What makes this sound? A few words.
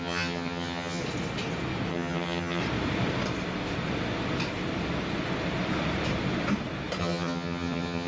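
ambient noise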